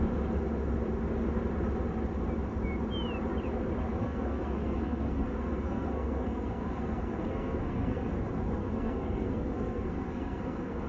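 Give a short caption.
Diesel locomotives of a BN freight train working steadily around a curve: a continuous low engine rumble with a steady hum, heard from a distance.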